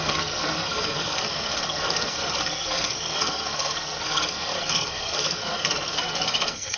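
Cordless drill running under load, boring a hole through the house wall for a waterline; the steady drilling cuts off suddenly about six and a half seconds in.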